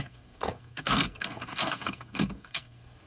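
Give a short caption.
Hands handling paper and card stock on a cutting mat: short rustles and a run of sharp clicks and taps.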